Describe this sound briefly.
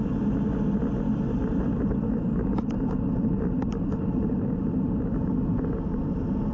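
Wind rushing over the microphone of a bicycle-mounted camera at road-race speed, a steady loud low rumble.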